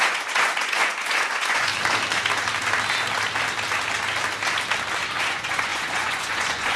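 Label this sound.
applause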